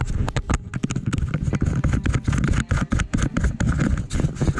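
Irregular taps and knocks on a GoPro camera's housing, over a low rumble.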